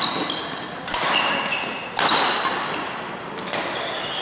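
Badminton rally: three sharp cracks of rackets striking the shuttlecock, about a second or so apart, with short high squeaks of sneakers on the court floor in between.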